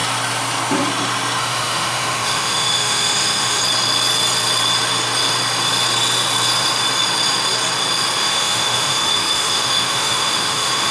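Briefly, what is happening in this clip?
Stationary disc sander running with a steady motor hum.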